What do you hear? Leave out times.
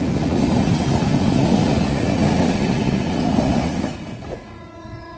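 LHB coaches of an Indian Railways express train running past at speed, a loud, dense rumble of wheels on rail.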